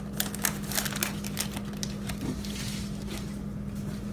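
Foil Pokémon booster pack wrapper being torn open and crinkled by hand: a run of sharp crackles through the first couple of seconds that thins out to faint rustling.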